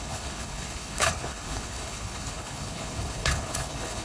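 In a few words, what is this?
roasting chestnuts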